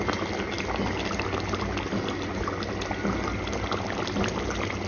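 Fish curry gravy boiling in a wide pan, a steady bubbling with many small pops.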